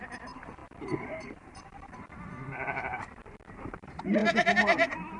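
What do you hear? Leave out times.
Goat kids bleating: a few separate quavering calls.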